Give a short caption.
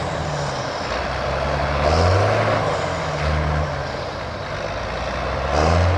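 John Deere farm tractors' diesel engines running under load while one tractor pulls the other, stuck in mud, with a tow rope.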